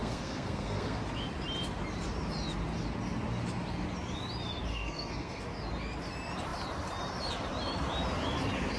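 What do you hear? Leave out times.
Many small birds chirping and twittering in short, quick high calls over a steady low background rumble.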